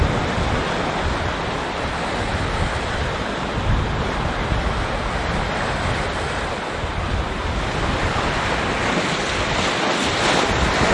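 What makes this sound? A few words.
sea waves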